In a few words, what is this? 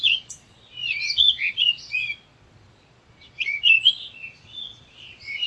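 songbird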